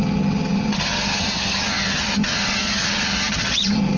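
Large pneumatic impact wrench running on a steel bolt seized by corrosion in an aluminium steering knuckle: a hissing buzz for about three seconds from about a second in, ending with a quick rising whine.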